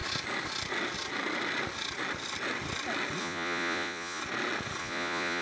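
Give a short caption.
Pedal-driven grinding wheel sharpening a steel sickle (hansua) blade: a continuous rasping grind of metal held against the spinning wheel.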